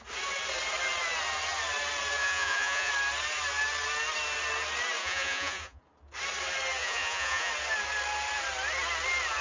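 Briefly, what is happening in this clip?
Stihl MSA 140 C battery chainsaw with a 12-inch bar cutting western red cedar, blocking out a carving. Its motor whines steadily and wavers up and down in pitch as it bogs and frees in the wood. The sound drops out abruptly several times.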